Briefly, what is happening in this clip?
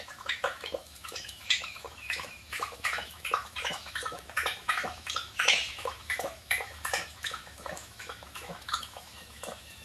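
Puppies eating and licking from their bowls: many quick, irregular little wet clicks and smacks of chewing and lapping.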